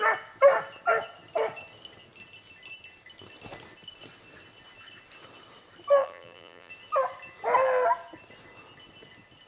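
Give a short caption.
A pack of beagles baying.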